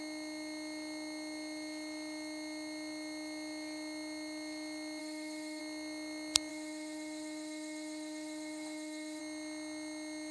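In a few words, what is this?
VCR hum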